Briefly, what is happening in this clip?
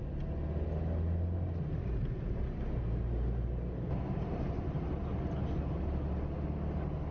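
Car driving along city streets, heard from inside the cabin: steady engine and road noise.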